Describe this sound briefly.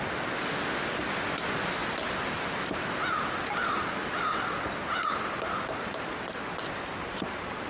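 A steady rush of wind, fading slowly, with a scattering of sharp wooden clacks and knocks from a hatchet and split cedar kindling on a chopping stump.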